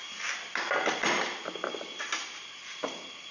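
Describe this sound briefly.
Pneumatic nail gun firing nails into the wooden parts of a beehive box: about eight sharp shots, each trailing off briefly, at irregular intervals.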